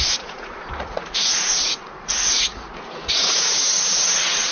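Aerosol spray paint can spraying in four bursts of hiss, the last the longest at about a second and a half.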